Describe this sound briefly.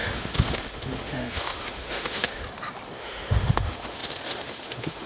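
Footsteps on a dirt trail: an irregular run of crunches and scuffs that starts suddenly after a moment of silence.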